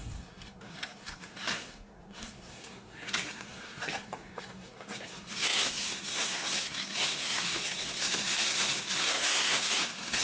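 Thin plastic carrier bag rustling and crinkling as it is handled, loud and continuous from about halfway through; before that, a few scattered clicks and light rustles of handling.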